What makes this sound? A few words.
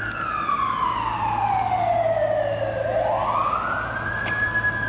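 siren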